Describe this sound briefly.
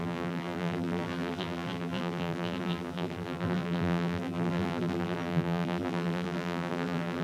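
Surf washing and breaking against sea cliffs in a steady roar of waves. Seabird calls sound over it.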